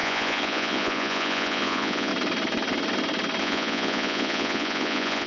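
Helicopter hovering: a loud, steady rush of rotor and engine noise mixed with wind on the microphone, with a faint thin whine running through it.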